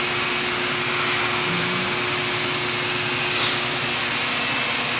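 Steady whirring hum of machinery running without cutting, with a brief hiss about three and a half seconds in.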